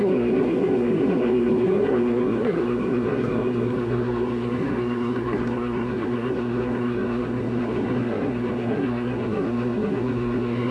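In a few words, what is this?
machine hum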